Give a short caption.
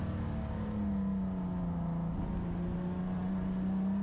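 Engine of a pre-1965 saloon race car at racing speed, heard on board. The engine note climbs and falls repeatedly, with several sharp drops and long rises, as the car accelerates and slows through the corners.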